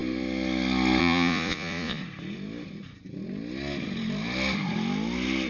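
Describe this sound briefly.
Side-by-side UTV engine revving up and down again and again during burnout donuts, its wheels spinning on the asphalt.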